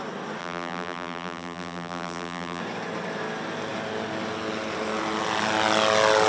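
A heavy engine runs steadily, then grows much louder over the last two seconds as it passes close, its pitch dipping slightly as it goes by.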